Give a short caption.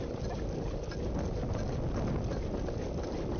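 Skateboard wheels rolling over asphalt: a loud, steady rumble scattered with many small clicks.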